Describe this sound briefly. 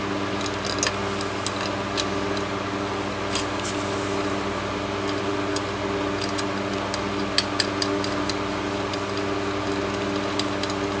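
Scattered light metallic clicks of bolts and tools being handled while a fan motor's housing is bolted back together, irregularly spaced. A steady hum runs underneath.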